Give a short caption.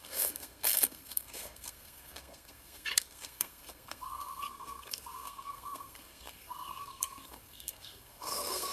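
Close-up eating sounds: bites and crunching of raw banana blossom.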